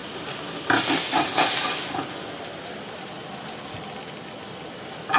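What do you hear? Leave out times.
Steady sizzling hiss from a hot frying pan and boiling pot on the stovetop. Over it come kitchen knocks and clatters as tilapia is moved to a plate.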